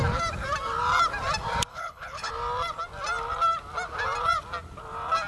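A flock of geese honking, many short calls overlapping continuously. A low rumble underneath stops abruptly about one and a half seconds in.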